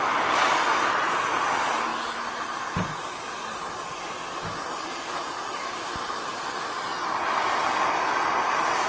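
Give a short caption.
Gas torch burning with a steady hiss, heating a steel door-bottom panel for lead loading.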